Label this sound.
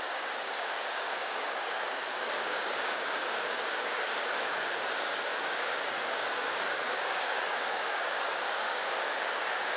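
rain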